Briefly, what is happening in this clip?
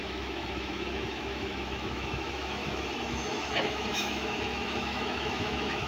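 John Deere 595D wheeled excavator's diesel engine running steadily as it digs soil and loads a dump truck. A few sharp clanks punctuate it.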